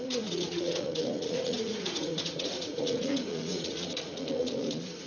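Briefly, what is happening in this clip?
Domestic pigeons cooing steadily in overlapping coos that rise and fall in pitch, as a male with a puffed-out crop displays to and circles another pigeon in courtship. Scattered light ticks and rustles sound above the cooing.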